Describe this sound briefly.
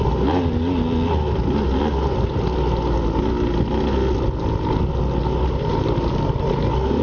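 Two-stroke engine of a 2015 Husqvarna TE125 dirt bike running hard under race riding.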